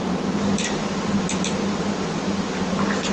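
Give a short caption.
A few faint, sharp computer mouse clicks, scattered and spaced irregularly, over a steady low hum of background noise.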